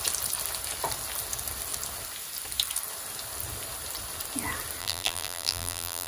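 Breaded chicken cutlet frying in shallow hot oil in a nonstick pan: a steady sizzle with scattered small crackles, the cutlet freshly laid into the oil.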